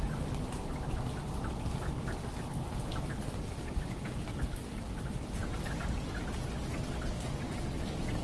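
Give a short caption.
Steady rain falling on rainforest foliage, with many individual drops striking close by.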